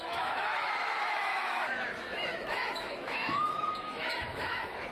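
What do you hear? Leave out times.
Live game sound of a basketball game in a gymnasium: a basketball bouncing on the hardwood court in short knocks over a steady din of crowd voices and shouts.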